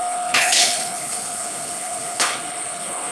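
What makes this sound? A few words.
welder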